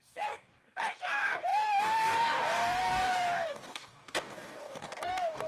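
Young men yelling in celebration of a landed skateboard trick: a long, loud held shout with two voices together for about two and a half seconds. A single sharp knock follows.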